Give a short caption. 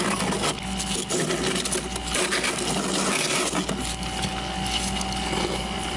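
Gloved hands scraping and scooping powdery freezer frost, a dense, irregular crunching and crackling. Under it runs a steady machine hum with a few thin whining tones.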